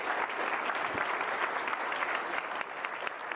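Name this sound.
applause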